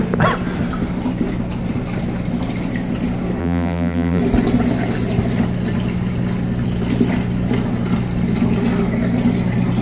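Water splashing and trickling in a saltwater aquarium's open-top overflow chamber, over a steady low hum from the tank's running equipment. A couple of sharp knocks come right at the start.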